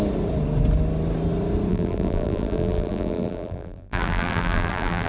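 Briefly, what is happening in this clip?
Car engine accelerating, heard from inside the cabin.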